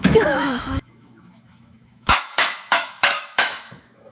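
A short cry over noise that cuts off abruptly. About a second later come five sharp, loud bangs in quick succession, roughly three a second, each with a short ringing tail.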